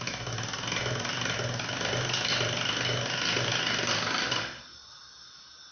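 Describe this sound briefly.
Hand-cranked metal pasta machine turning, its cutting rollers slicing a sheet of dough into thin rechta noodles.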